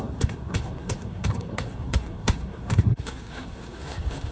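A quick, irregular run of sharp clicks and knocks, about two or three a second.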